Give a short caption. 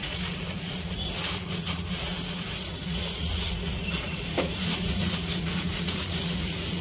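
Plastic-gloved hand pressing and rubbing a chicken piece in a bowl of dry flour, making a continuous crackly rustle of glove and flour.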